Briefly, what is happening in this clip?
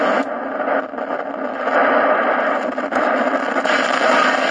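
President Benjamin CB base station's speaker giving out steady receiver static with the squelch open.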